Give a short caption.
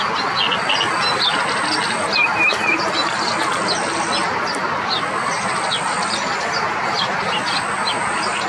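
Wild birds calling: many short chirps and a few brief whistled notes over a steady background noise.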